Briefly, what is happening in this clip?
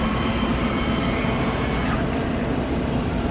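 Pizza vending machine's internal mechanism running with a steady hum as it delivers a boxed pizza to the dispensing slot.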